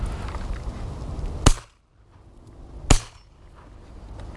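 Two loud shotgun shots from a side-by-side double-barrel shotgun, about a second and a half apart: both barrels fired in turn at ducks.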